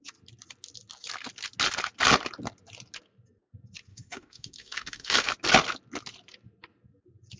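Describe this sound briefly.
Foil trading-card pack wrappers being torn open and crinkled, one pack after another.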